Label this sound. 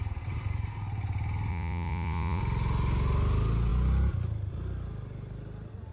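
vehicle horn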